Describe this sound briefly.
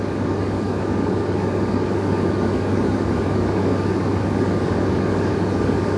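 Steady cabin noise of a Bombardier CRJ-900 airliner in flight, heard inside the cabin: the drone of its rear-mounted General Electric CF34 turbofans and the rush of air over the fuselage, with a low hum beneath.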